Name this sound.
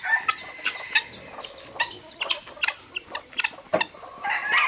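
rooster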